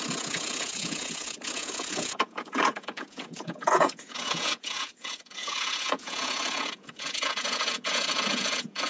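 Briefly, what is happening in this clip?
Hand sanding of a pine (SPF) 2x4 table leg with a sandpaper disc, steady back-and-forth rubbing strokes.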